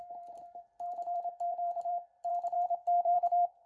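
Morse code sidetone from a QRP Labs QCX-mini CW transceiver: a single steady beep keyed on and off in dots and dashes, sent by hand from an iambic paddle. The beeps get louder and come quicker from about two and a half seconds in.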